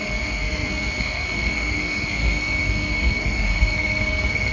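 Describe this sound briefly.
MTR East Rail Line MLR electric train running along the platform with a low rumble and a steady high-pitched squeal.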